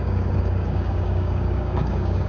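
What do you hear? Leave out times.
Fishing boat's engine running with a steady low drone.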